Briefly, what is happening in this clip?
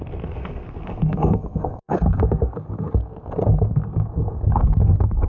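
Muffled underwater sound picked up by a camera beneath the ice: low rumbling with many dull knocks and thuds.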